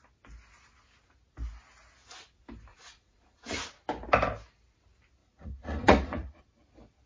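Scattered knocks and clunks of hardwood strips and clamp parts being handled and pushed together on a wooden workbench during a glue-up. The loudest clusters come about three and a half to four and a half seconds in and again around five and a half to six and a half seconds in.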